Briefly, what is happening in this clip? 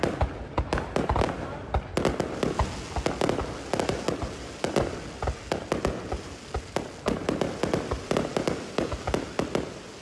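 Fireworks display.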